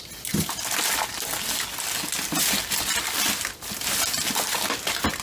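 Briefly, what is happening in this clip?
Gift packaging being rustled and crinkled while packages are handled and sorted.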